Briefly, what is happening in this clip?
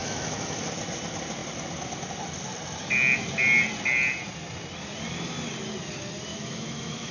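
JCB backhoe loader's diesel engine running steadily while its reversing alarm beeps.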